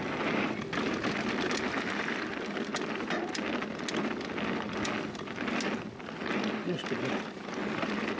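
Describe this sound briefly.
Mountain bike riding over a dry dirt trail: a steady rush of tyre and trail noise, broken by frequent sharp clicks and rattles as the bike goes over bumps.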